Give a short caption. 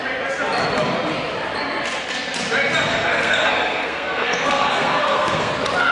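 Basketball game sounds in a gym hall.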